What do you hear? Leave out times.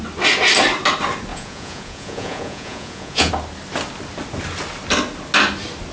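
Thin wire being handled and laid on an OSB board.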